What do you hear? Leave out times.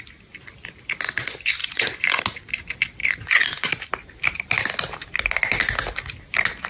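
Chewing and eating mouth sounds in short, irregular clusters of crackly clicks with brief pauses between them.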